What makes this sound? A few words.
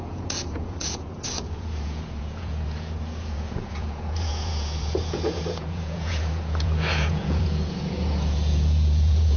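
spray can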